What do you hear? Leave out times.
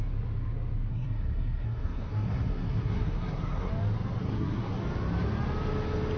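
Heavy delivery truck's engine running steadily as the truck pulls forward and straightens out.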